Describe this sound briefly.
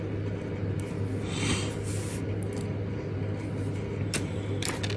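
A steady low hum throughout.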